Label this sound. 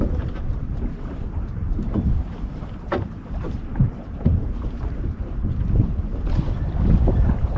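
wind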